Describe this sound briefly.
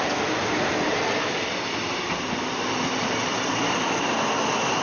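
Passenger train coaches rolling slowly past close by on the adjacent track. The steel wheels give a steady high squeal on the rails, with clicks over the rail joints.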